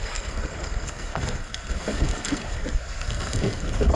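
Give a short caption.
Wind rumbling on the microphone and water lapping against a plastic kayak's hull.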